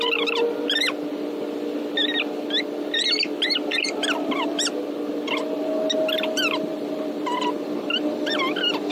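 Background voices sounding like chipmunks: high-pitched chattering in short bursts throughout, over a steady low hum.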